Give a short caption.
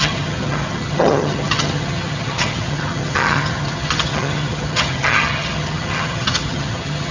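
Tofu tray-sealing machine running with a steady low hum.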